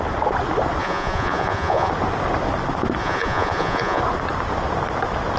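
Wet snow pattering: soft, irregular ticks of flakes landing close by, over a steady low rush of river water.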